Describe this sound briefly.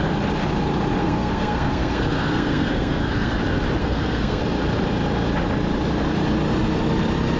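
Racing kart engine heard on board at speed, its note gliding up and down with the throttle through the corners, over a steady rush of wind and track noise.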